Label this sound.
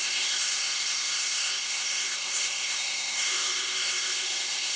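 table saw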